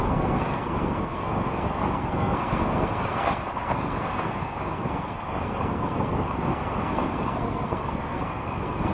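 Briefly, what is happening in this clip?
Wind buffeting the microphone and water rushing past the hull of a sailing yacht under way in a fresh breeze: a steady, even rush with no distinct events.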